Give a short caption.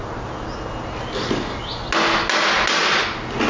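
Screwdriver working a stubborn screw into badly cut threads on a metal receptacle box.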